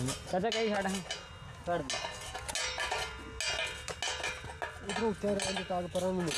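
Steel spanner clicking and clinking against the nuts and bolts of a water pump's pipe flange as they are tightened, a run of sharp metallic clicks, with people's voices talking in between.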